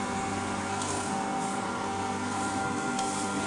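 Dry sandblasting cabinet in use: a steady hiss of compressed air and blast media from the nozzle, with a constant machine hum underneath.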